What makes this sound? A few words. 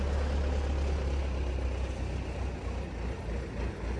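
diesel engine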